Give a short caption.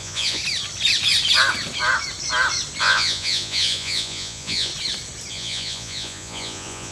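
Birds calling, with chickens clucking among them.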